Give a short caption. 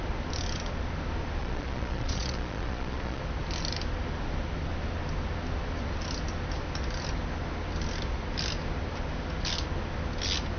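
A ratchet handle and socket turning a tap by hand, cutting tapered pipe threads into an aluminum transmission case.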